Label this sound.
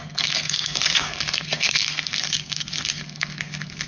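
foil wrapper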